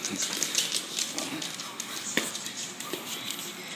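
Small dogs' claws clicking and scuffling on a hardwood floor as they play fight, in quick irregular taps with a few sharper knocks.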